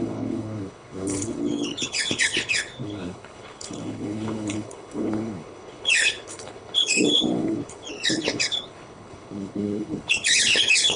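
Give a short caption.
Dogs play-growling in repeated low rumbles while wrestling, with a rubber squeaky ball giving quick stuttering runs of high squeaks as it is chewed.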